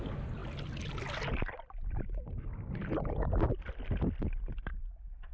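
Wind noise on an open-air microphone, then a little under two seconds in the sound turns muffled as the microphone goes underwater: sea water bubbling and sloshing in irregular splashes over a low rumble, as a released kingfish swims off through the bubbles.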